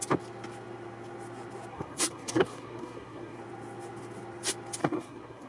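Blue painter's tape pulled off the roll and torn, with crinkling of tracing paper as the strips are pressed down: three short clusters of rips and rustles a couple of seconds apart, over a steady low hum.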